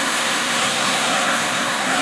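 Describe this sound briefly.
Gleaner S78 combine running under load while harvesting wheat.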